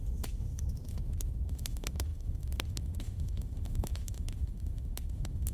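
Wood fire burning in a fireplace grate: irregular sharp crackles and pops from the logs over a low, steady rumble of the flames. A faint high whistle sounds during the first second.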